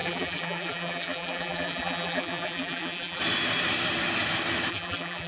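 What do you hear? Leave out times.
ATR 42 turboprop taxiing past on the ground: a steady propeller drone with turbine whine.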